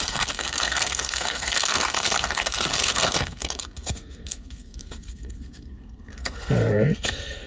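Wrapper of a 1992 Stadium Club baseball card pack crinkling and tearing open for about three and a half seconds, then quieter faint rustles and clicks of the cards being handled.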